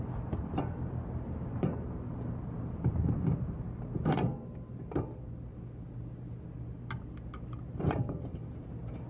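Clunks and sharp knocks of a car wheel being hung on the hub studs and its lug nuts fitted by hand, the loudest about halfway through, over a steady low hum.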